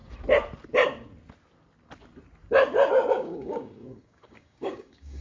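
A dog barking: two short barks about half a second apart, a longer run of barks about two and a half seconds in, and one more bark near the end.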